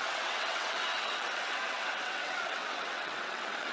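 Large arena crowd cheering in a steady roar of many voices, reacting to a fighter being knocked down.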